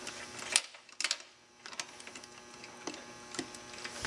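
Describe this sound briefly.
Socket ratchet clicking in uneven runs while backing out the bolts of an ATV's rear brake caliper, with sharp clinks of metal tools.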